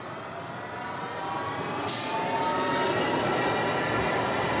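Bombardier Cobra low-floor electric tram approaching and passing close by, growing steadily louder, with a whine from its drive. A sudden hiss joins about two seconds in.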